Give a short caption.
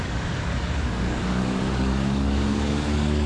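Busy city road traffic: the engines of passing vehicles run with a continuous low rumble.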